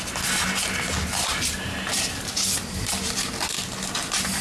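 Paper Foldscope microscope handled in the hands: scattered light rustles and clicks of its card stock as its tabs are tucked in and the parts are moved.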